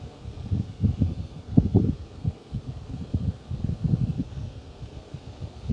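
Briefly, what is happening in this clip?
Tree leaves rustling in gusty wind close to the microphone.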